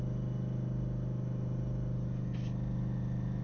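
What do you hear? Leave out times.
Cammed 5.3-litre LS V8 with custom exhaust in a Chevy S10 pickup, heard from inside the cab while driving: a steady low drone at an even engine speed.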